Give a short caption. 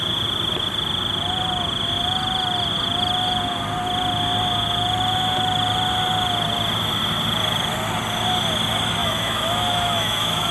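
Night insects trilling in a steady high-pitched drone with short breaks, over a faint wavering tone that comes and goes.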